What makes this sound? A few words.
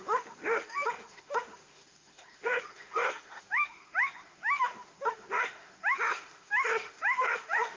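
dog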